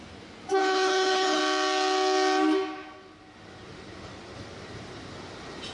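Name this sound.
train horn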